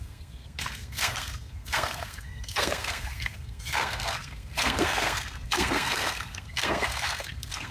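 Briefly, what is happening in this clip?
Water splashing and sloshing.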